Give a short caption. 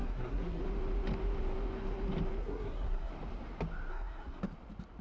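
Low, steady rumble inside a car's cabin with the engine running.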